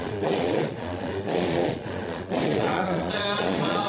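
A circle of men chanting dhikr in loud, rasping rhythmic breaths on a steady beat, the breath-chant of a Sufi hadra. A man's singing voice comes back in near the end.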